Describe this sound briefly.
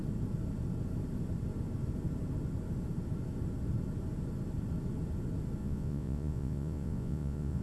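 Steady low rumbling noise with faint steady tones above it, from a 4-inch FPV quadcopter in flight and wind.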